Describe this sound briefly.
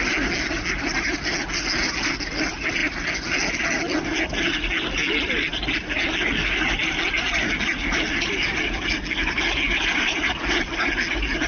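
A large flock of mallards quacking continuously, with water splashing as they swim and feed in open water.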